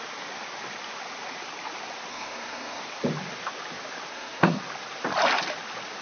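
Two dull knocks on the canoe hull, a little over a second apart, then a short splash as a big northern pike is lifted out of the water beside the canoe.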